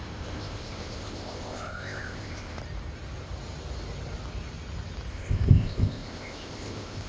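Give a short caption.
Outdoor background noise: a steady low rumble.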